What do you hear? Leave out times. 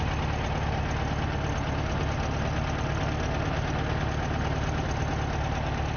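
1967 Volkswagen Beetle's air-cooled flat-four engine idling steadily, heard at its twin tailpipes.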